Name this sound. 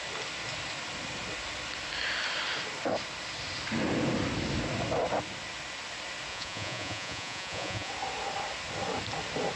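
room tone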